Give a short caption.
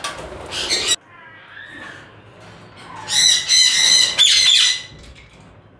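Ringneck parakeets squawking in repeated bouts of harsh, rapidly pulsing screeches, about seven bouts. Between them there are rustling and cage-handling noises.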